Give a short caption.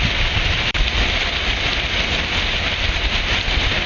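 Heavy rain pouring down onto paving and roofs in a thunderstorm: a loud, steady, dense hiss with a low rumble underneath.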